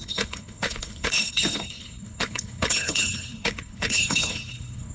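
Rapid single shots from a Polarstar Kythera HPA-powered airsoft rifle, a few sharp pops a second, with BBs striking small metal knock-down targets that clink and ring on several of the hits.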